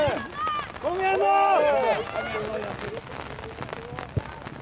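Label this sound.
shouting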